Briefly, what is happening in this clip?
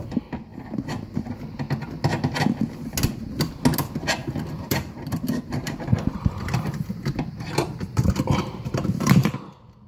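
A screwdriver working at the dishwasher's metal electrical junction box: continuous scraping and clicking of the tool and screw on sheet metal, with small knocks and rattles of hands and tools close by.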